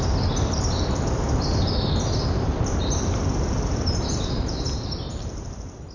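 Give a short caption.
Breeze through redwoods and hemlocks, a steady rushing over the low rumble of distant ocean surf, with fog moisture dripping from the needles.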